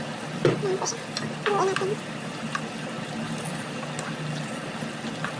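Vegetables simmering in sauce in a nonstick frying pan, a steady bubbling hiss. A sharp knock comes about half a second in, and light clicks and scrapes follow as a wooden spatula stirs the pan.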